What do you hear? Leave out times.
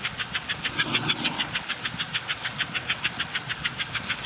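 American Flyer toy steam locomotive running along its track.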